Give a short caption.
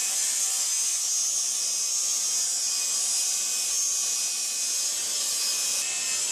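Table saw running and ripping laminated plywood with the blade tilted for a bevel cut: a loud, steady whine of blade and cutting.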